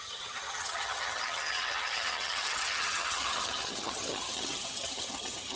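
Blended green tomatillo and chile salsa being poured into a hot skillet of browned pork chops, splashing and sizzling as it hits the pan. The sound builds over the first couple of seconds and then eases off.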